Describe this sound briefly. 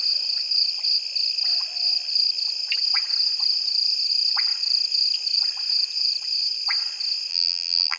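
Night chorus of frogs and insects at a waterhole: a steady, high, fast-pulsing trill.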